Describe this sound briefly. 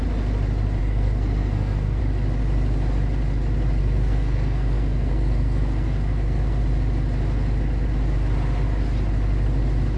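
Diesel bus engine running steadily, heard from inside the bus as a constant deep rumble. A thin, steady high whine sits above it.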